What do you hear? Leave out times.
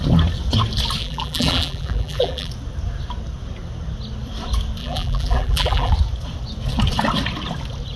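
A yellow Labrador retriever splashing and snapping at pool water as it mouths for a floating tennis ball, in several short bursts.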